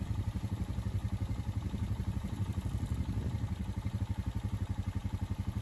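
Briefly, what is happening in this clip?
Quad (ATV) engine running steadily while riding, a constant low drone with no clear change in speed.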